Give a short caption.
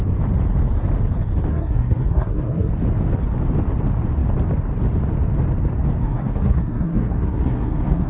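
Steady low rumble of wind on the microphone and road noise from a vehicle driving along a highway.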